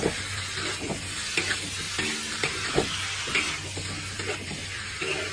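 Chicken, carrot and bell pepper sizzling in a hot wok while a spatula stirs them, with repeated irregular scrapes and knocks of the spatula against the pan.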